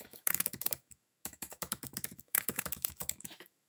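Typing on a computer keyboard: quick runs of key clicks in a few short bursts with brief pauses between.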